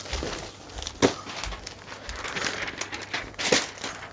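Crinkling and rustling of packed clothes and their plastic packing being handled, with two sharper crackles, one about a second in and one near the end.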